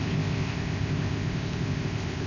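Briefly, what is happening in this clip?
A steady low mechanical hum, even and unchanging.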